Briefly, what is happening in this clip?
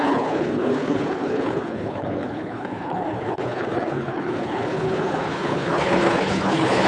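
A field of dirt-track stock cars and trucks racing by under power, their engines mixing into one loud noise.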